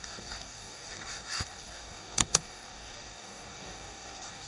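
Two sharp clicks in quick succession about halfway through, like a computer mouse button being double-clicked, over a faint steady hiss with a few soft rustles before them.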